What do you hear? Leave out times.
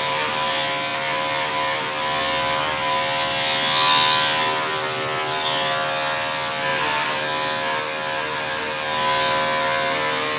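Electric dog clippers running steadily with a faint, even hum while the blade shaves down a pelt-matted coat, the sound swelling a little now and then as the blade works through the mats.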